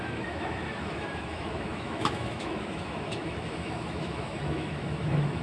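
Wind buffeting the camera microphone: a steady low rumble, with a single sharp tap about two seconds in and a short low hum near the end.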